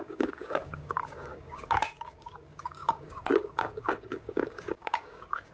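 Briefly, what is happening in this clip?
Close-miked biting and chewing of hard, crunchy pieces of baked clay: a dense run of crisp cracks and crunches.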